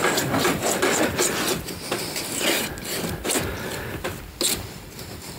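Thick, oily linseed oil paint being mixed on a board palette: faint, irregular scraping and rubbing, with a few light knocks.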